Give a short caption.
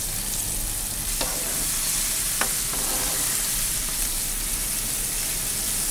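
Cornstarch-coated salmon head pieces deep-frying in hot oil in a pan.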